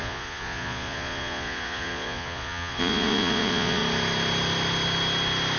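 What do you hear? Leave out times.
Battery-powered drill spinning a buffing wheel against a plastic kayak hull: a steady motor whine with the wheel rubbing on the plastic. The sound steps abruptly quieter and louder a few times.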